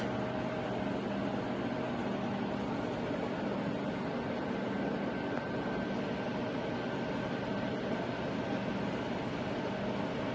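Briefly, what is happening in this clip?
Sachman bed milling machine's feed drive running a rapid traverse of the axis: a steady mechanical hum with a constant gear whine.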